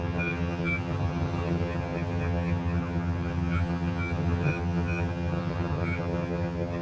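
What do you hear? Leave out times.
Wind rushing over the microphone.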